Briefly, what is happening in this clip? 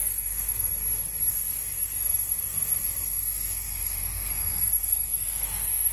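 Two 1949 Japanese-built Pacific steam locomotives hauling a passenger train slowly past the platform: a steady rumble of running gear and steam that grows louder as the engines pass and eases slightly as they move away. A steady high-pitched whine runs throughout.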